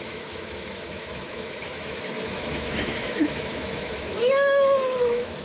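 Onion-and-tomato masala sizzling steadily in the pot as it fries, with a cat meowing once near the end: one long call, rising then falling.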